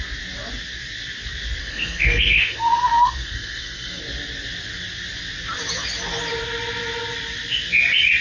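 Caged hill myna and white-rumped shama singing: two loud bursts of calls with quick pitch glides, about two seconds in and near the end, with a long steady whistle in between.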